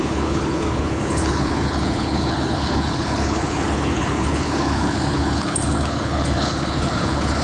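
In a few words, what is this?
chainsaw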